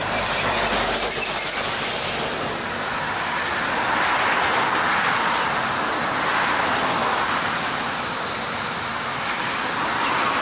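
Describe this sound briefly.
Road traffic passing on a nearby road: vehicles come and go in several swells. The loudest.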